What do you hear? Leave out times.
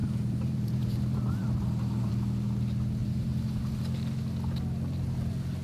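An engine running at a steady speed, a low hum that slowly grows quieter.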